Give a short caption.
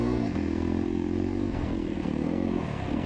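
Trail motorcycle with an aftermarket titanium-look exhaust running under way, heard from the rider's seat.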